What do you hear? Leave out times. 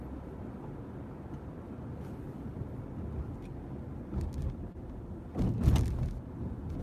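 Road noise and engine drone heard from inside a moving car's cabin at highway speed. A few short knocks and bumps cut through it.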